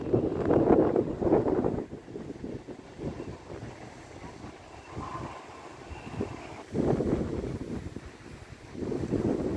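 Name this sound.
wind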